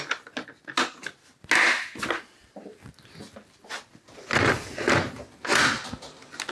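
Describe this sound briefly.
Milwaukee Packout plastic tool cases being handled: lid latches clicked shut and cases lifted and set down, a run of sharp plastic clicks and knocks.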